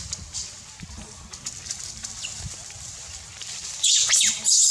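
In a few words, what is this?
monkey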